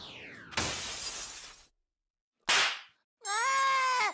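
Stop-motion soundtrack effects: a falling whistle that ends in a loud burst of noise about a second in, a short swish a little later, then high, wavering pitched cries in the last two seconds.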